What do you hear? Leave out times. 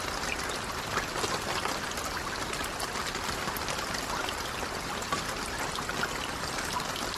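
Steady rain falling on the surface of a lake, an even hiss dotted with many separate small drop ticks.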